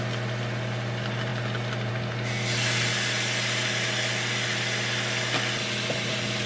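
Raw ground beef sizzling in a hot frying pan. The sizzle swells about two and a half seconds in and holds steady, over the even hum of the microwave running.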